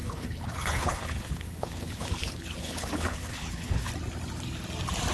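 Steady low hum of a boat or jet ski engine idling, with a single brief knock about three and a half seconds in.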